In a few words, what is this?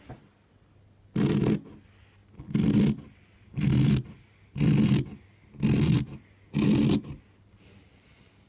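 scissors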